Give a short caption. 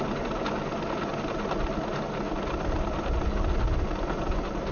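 Onboard sound of a large radio-controlled AS350 scale helicopter sitting on the ground after landing.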